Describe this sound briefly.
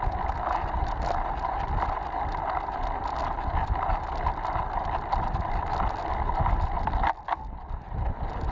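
Steady wind noise buffeting the microphone, with bicycle tyres running on asphalt while riding along at speed.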